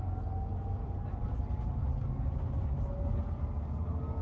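Scania K440EB coach's inline six-cylinder diesel running under way, heard from on board: a deep steady drone with a thin whine above it that rises, then sits lower about three seconds in.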